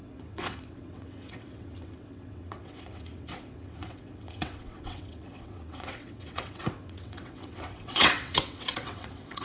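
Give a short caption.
A cardboard box being cut open and unpacked by hand: a blade slitting the packing tape, flaps being folded back and the contents pulled out, in scattered scrapes, taps and rustles.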